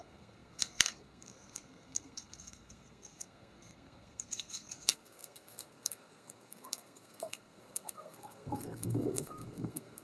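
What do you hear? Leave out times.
Origami paper being folded and creased by hand: faint crinkling and scattered crackling ticks of the paper.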